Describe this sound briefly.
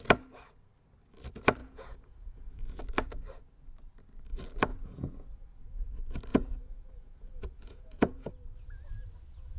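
Chopping on wood.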